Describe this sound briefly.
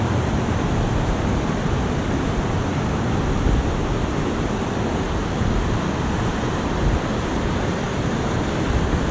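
River water rushing steadily over a rock shoal and through rapids, with some wind rumble on the microphone.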